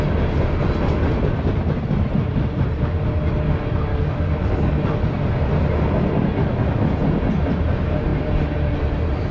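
Coal train's steel-wheeled coal gondolas rolling past: a steady rumble and rattle of wheels on the rails.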